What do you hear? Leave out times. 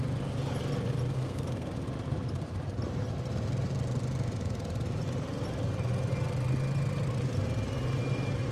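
Vehicle engine running steadily at an even pitch, with a broad noise over it.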